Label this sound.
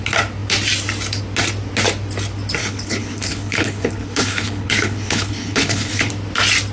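spoon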